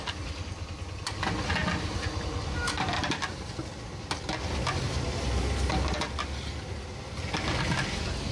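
Irregular knocks and clattering, a dozen or so short hits and scrapes, over a steady low rumble.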